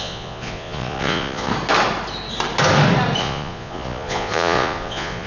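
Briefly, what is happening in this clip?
Squash ball being hit back and forth in a rally.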